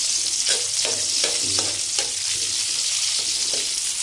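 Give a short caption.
Garlic and sliced red onion sautéing in oil in an aluminium wok: a steady sizzle, with repeated scrapes and clinks of a metal spoon stirring them.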